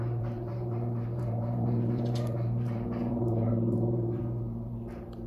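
A steady, low machine hum, like an engine running nearby, holds one pitch throughout and swells and eases slightly. A few faint, short high chirps come over it about two seconds in.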